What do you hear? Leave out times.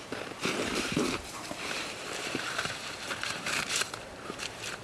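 Black plastic sheeting rustling and crinkling, with footsteps in snow, as a bucket of food scraps is emptied onto a compost heap; irregular, with a few sharp clicks.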